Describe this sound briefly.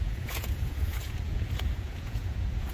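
Wind rumbling on the microphone of a handheld camera as a person walks.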